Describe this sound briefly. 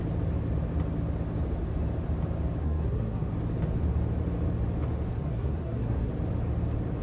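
Steady low engine hum and road noise heard inside a slowly moving vehicle's cab.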